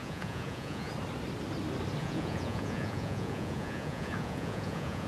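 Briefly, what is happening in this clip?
Open-air lakeshore ambience: a steady low rushing noise with a few faint, short bird calls scattered through.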